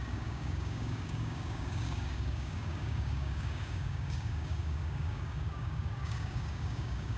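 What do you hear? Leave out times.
A steady low rumble.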